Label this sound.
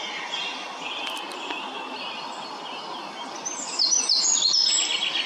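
songbird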